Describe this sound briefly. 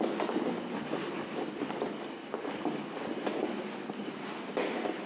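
A whiteboard being wiped clean with a handheld eraser: irregular rubbing strokes with many small scuffs and knocks.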